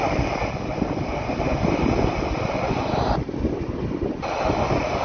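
Sea-surf noise relayed over FM and heard through an Icom IC-E91 handheld's speaker, with wind rumbling on the microphone. The radio audio drops out for about a second midway and again near the end, leaving only the wind rumble.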